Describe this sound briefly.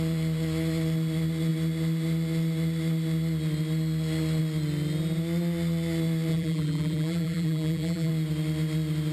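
A quadcopter's electric motors and propellers humming steadily, heard close up from a camera mounted on the craft.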